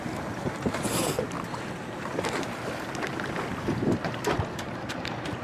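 Wind and water around a small fishing boat on open water, with scattered irregular clicks and knocks and a brief hiss about half a second in.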